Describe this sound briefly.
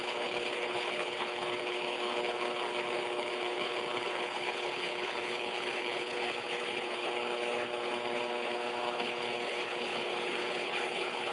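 AM radio static from the LX-U250A mini stereo's tuner on 1260 kHz: a steady hiss with a constant, even electrical buzz. No programme can be heard, so the station's signal is buried in noise.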